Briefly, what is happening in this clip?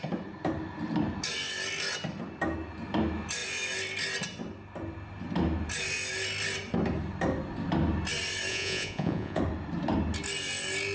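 A carbide saw-blade sharpening machine's diamond grinding wheel grinds the teeth of a carbide-tipped circular saw blade one after another.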